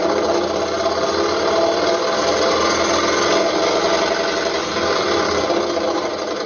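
Axminster Trade EX21 (rebranded Excalibur EX21) scroll saw running, its blade driven up and down in a fast, even rhythm. The sound cuts in abruptly just after the start.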